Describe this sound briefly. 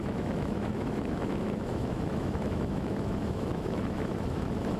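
DJI Phantom 2 quadcopter's motors and propellers buzzing steadily as it hovers in place, heard close up through the onboard GoPro's microphone, with wind noise on the mic.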